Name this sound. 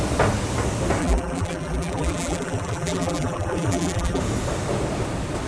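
escalator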